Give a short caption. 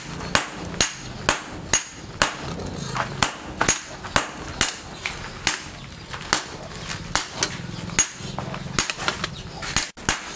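Hammer blows forging a red-hot steel billhook blade on a steel anvil.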